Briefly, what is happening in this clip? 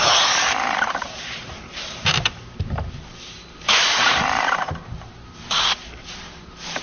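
A long-handled stain brush swishing across wooden stair boards in three bursts of bristle scrubbing.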